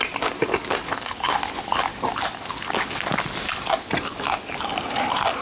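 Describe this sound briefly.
Crunching and chewing of dry, uncooked instant-noodle pieces: a dense, irregular run of crisp bites and crackles.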